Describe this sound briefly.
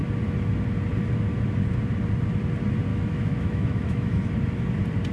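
Cabin noise of a Fokker 50 on approach: the steady drone of its twin turboprop engines and six-bladed propellers.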